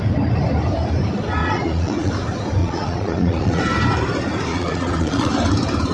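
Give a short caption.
Steady low rumble of a passenger train's coaches rolling across a steel bridge.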